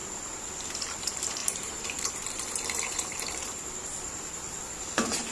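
A pot of bitter gourd and tamarind gravy simmering as it comes up to the boil, bubbling with small scattered pops.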